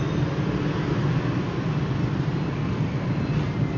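Steady street traffic noise, a continuous low hum of passing motorbike traffic without any single vehicle standing out.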